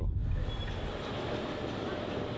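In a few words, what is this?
suitcase wheels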